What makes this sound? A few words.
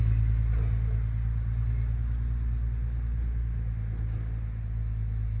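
engine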